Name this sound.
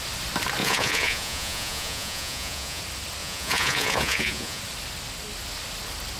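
deep frying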